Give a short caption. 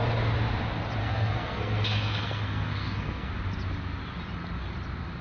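Road traffic.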